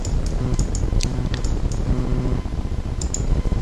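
Scattered faint computer mouse and keyboard clicks over a low, steady hum.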